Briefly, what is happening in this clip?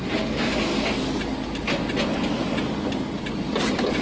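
Car engine and road noise heard from inside the cabin as the car drives along.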